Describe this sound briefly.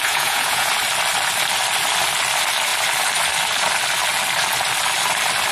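Paneer cubes and capsicum frying in butter and oil in a kadai, a steady sizzle as a steel spoon stirs them.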